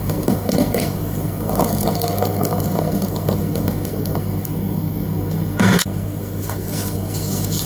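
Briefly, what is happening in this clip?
Silicone spatula stirring thick cake batter in a bowl: soft scraping and squishing with a few light clicks, over a faint steady hum.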